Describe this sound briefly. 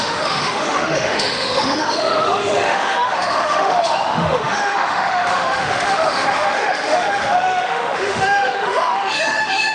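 Basketball game in an indoor arena: a ball bouncing on the court under a steady din of crowd and player voices.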